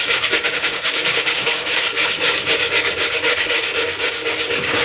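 220-grit sandpaper over a putty knife rubbing back and forth on a mandolin's finished top under the bridge, in quick, even side-to-side strokes.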